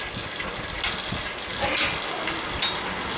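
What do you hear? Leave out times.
Bicycle being ridden with sharp, irregularly spaced clicks and knocks over a steady hiss.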